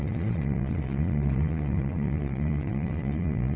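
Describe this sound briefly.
Diesel engine of an intercity coach running at low speed, heard from inside the passenger cabin as a steady low drone whose note shifts a few times as the bus manoeuvres. A thin, steady high whine sits over it.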